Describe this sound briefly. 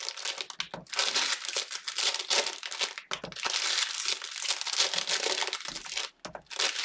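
Panini Mosaic football card pack wrappers crinkling and tearing as packs are ripped open one after another.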